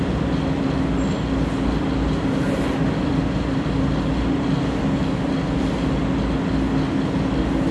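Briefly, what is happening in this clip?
Steady machine hum with a constant low tone over an even background noise.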